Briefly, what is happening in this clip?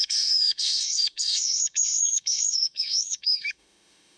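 Wooden wounded-bird predator call (HB Calls reference 91, long-range), sounded by sucking air through it while rasping the throat: a rapid run of high-pitched, wavering squeals imitating a bird in distress, a fox lure.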